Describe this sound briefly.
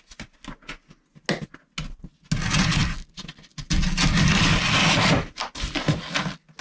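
Cardboard box being handled and opened by hand: irregular bursts of scraping and rustling cardboard, broken by short pauses, with occasional thunks as the box is turned over and set down.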